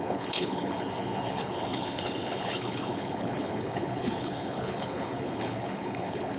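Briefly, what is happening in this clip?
Eating sounds: fingers mixing and squishing rice on a plate, and chewing, over a steady background noise. A few sharp clicks stand out.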